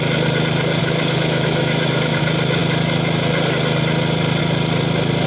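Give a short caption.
Gravely 5640 walk-behind tractor's 12 hp Kohler single-cylinder engine running steadily under load, driving a stump-grinder wheel that grinds into a tree stump.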